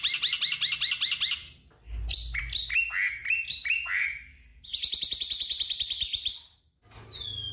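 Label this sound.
myna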